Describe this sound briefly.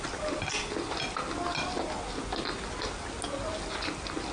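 Close-miked eating: chewing a mouthful of white rice and stew with many sharp, irregular wet mouth clicks and smacks, and bare fingers scooping rice on a plate.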